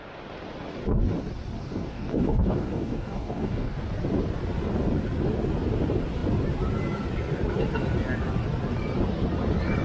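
Steady low rumble of wind buffeting the microphone on a ship's open deck, fading in at the start, with a brief thump a couple of seconds in.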